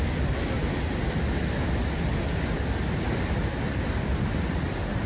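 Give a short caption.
The Rhine Falls at close range: a steady, loud rush of falling and churning water that does not let up.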